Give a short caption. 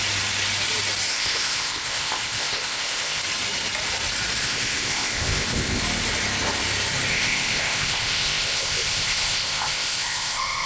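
Chicken pieces and julienned ginger sizzling steadily in a frying pan in caramel sauce, searing until the meat firms up. A low steady hum runs underneath.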